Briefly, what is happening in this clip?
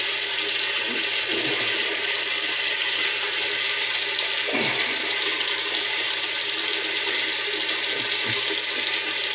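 Bathroom sink tap running steadily into the basin while the face is rinsed, with a few faint knocks.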